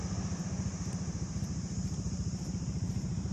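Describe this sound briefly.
An engine idling steadily, a rapid even putter with a low hum.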